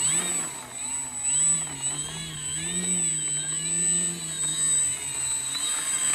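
XFly Tasman RC plane's electric brushless motor (3536 900 KV) and 11x7 two-blade propeller taxiing it over grass, the whine rising and falling in pitch as the throttle is worked. A steady high-pitched tone runs underneath.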